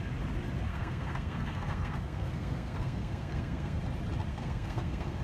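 Running gear of a Mount Washington Cog Railway train under way, its cog wheel working along the ladder rack rail: a loud, steady, low rumble with mechanical noise and no let-up.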